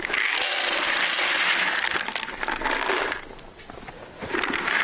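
Dry dog food poured from a container into a hanging plastic feed bin, the pellets rattling as they fall. It pours for about three seconds, pauses briefly, then pours again near the end.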